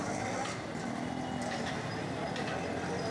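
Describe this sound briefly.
Busy street ambience: background voices of people talking, mixed with motor traffic running.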